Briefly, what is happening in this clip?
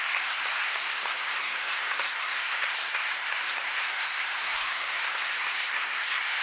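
A large indoor audience applauding steadily, dense clapping that keeps an even level throughout.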